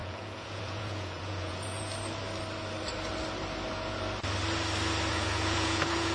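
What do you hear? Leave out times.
TimberPro TB 620 wheeled feller buncher with a bar saw head, running steadily while it works.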